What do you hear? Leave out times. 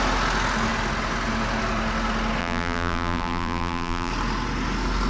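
Street traffic: vehicle engines running nearby, a steady low rumble with no sudden events.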